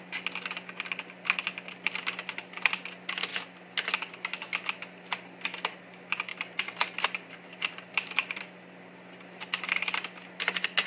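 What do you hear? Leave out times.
Fast typing on a mechanical keyboard.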